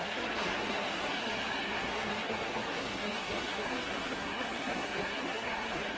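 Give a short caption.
ÖBB Taurus electric locomotive and its coaches rolling slowly into the station. The wheels click over rail joints and points, with a steady hum from the locomotive and a few brief high wheel squeals.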